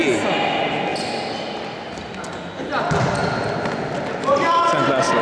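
Reverberant sports-hall din of an indoor ball game: a ball thudding on the hard court floor and players calling out, with a louder shout near the end.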